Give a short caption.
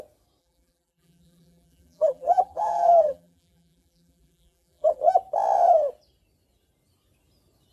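Female spotted dove cooing its call to a male.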